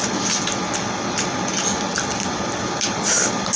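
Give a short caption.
Close-miked wet chewing and mouth sounds of pork sisig and rice eaten by hand.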